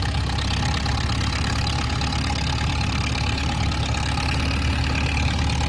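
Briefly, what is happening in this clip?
Antique tractor engine running under load while pulling a weight sled on a chain.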